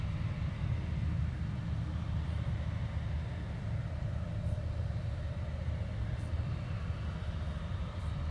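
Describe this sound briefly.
Claas Lexion 430 combine harvester running steadily while harvesting maize, a deep, constant rumble of engine and threshing gear.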